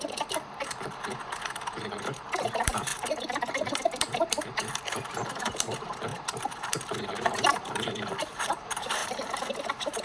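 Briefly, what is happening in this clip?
Plastic LEGO Technic pieces being handled and pressed together: a dense, rapid clatter of small clicks and rattles.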